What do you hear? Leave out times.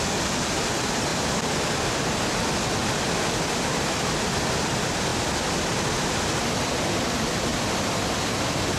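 The Manavgat Waterfall: a river pouring over a wide, low rock ledge, with a steady, unbroken rush of falling water.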